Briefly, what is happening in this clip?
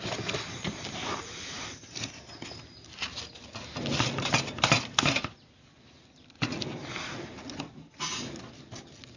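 Cardboard shipping box being opened by hand: flaps scraping, bending and tearing in irregular bursts, with a few sharp clicks, and the plastic wrapping inside crinkling. There are short pauses between handlings.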